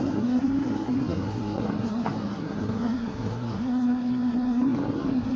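Heavy mining machinery running with a loud, steady drone whose pitch wavers slowly up and down, with a few sharp clicks about one and a half and two seconds in.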